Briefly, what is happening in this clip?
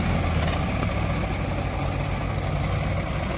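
Diesel engines of a JCB 3DX backhoe loader and a loaded farm tractor running in a steady low drone, the engine note rising and falling with the work.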